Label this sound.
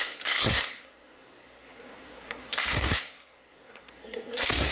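power wrench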